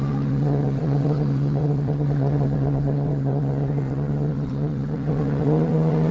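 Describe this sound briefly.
Huck Cycles Stinger 3000 electric moped's motor humming as it cruises at low speed in eco mode, its pitch dipping and rising with speed.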